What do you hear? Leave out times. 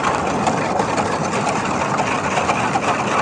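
Wire whisk stirring water in a plastic brining bucket: a steady swishing and sloshing as the salt-and-sugar brine mix is dissolved.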